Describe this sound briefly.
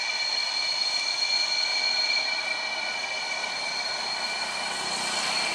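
Steady high whine of aircraft turbine engines running.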